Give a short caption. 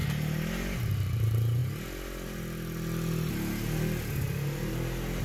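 Snowmobile engine running and being throttled up and down as the sled is driven on ski wheels across rough grass, its pitch rising and falling again and again.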